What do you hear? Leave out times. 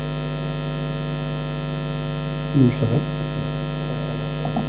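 Steady electrical mains hum, a stack of even tones with no change.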